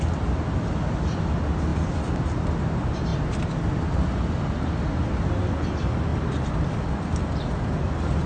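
Steady low engine-like hum, as from an idling vehicle or machine, with a few faint scattered clicks.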